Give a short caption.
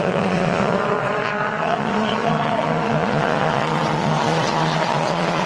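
A pack of Mazda Roadster race cars racing past together, many four-cylinder engines revving over each other with rising pitch as they pull through the gears.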